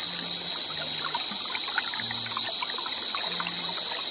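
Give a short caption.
A steady, high-pitched chorus of insects with a rapid pulse over a shallow stream trickling through forest.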